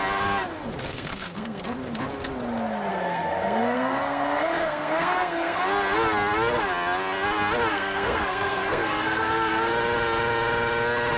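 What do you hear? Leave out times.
A Speedcar Xtreme race car's high-revving engine, heard from inside the cockpit.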